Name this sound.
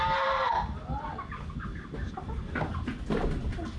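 chicken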